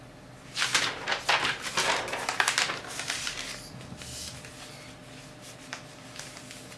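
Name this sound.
handling noise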